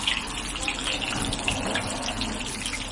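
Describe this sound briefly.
Scallion pancakes deep-frying in a wide pan of hot oil: a steady sizzling and bubbling, with occasional clicks of metal tongs as the pancakes are turned.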